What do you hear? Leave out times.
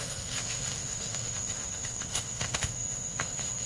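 Insects droning in one steady high-pitched note, with scattered light clicks and rustles over it.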